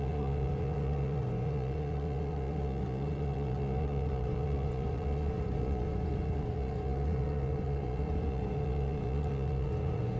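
Boat motor running steadily at a constant speed, a continuous even drone with no change in pitch.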